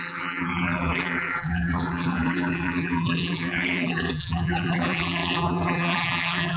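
Motocross dirt bike engines running, under a loud, steady low rumble.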